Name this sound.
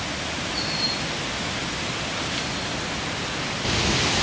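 ambient noise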